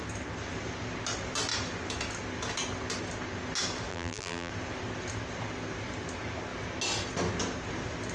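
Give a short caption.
Sharp, irregular clicks and knocks of a wooden spatula and a steel serving tray against a pan as boiled mutton is tipped into green masala and stirred.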